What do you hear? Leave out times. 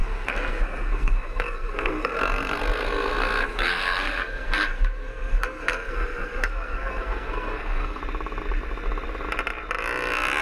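Two-stroke Greeves Hawkstone scrambler engine under way, its revs rising and falling as it rides a rough grass track, with a low rumble of wind buffeting the bike-mounted microphone.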